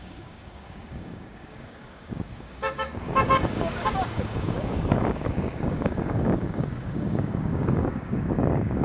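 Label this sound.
car horn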